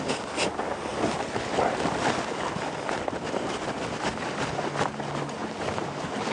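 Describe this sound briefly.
Wind noise on the microphone, steady throughout, over the irregular footfalls of two horses walking and stepping in soft dirt.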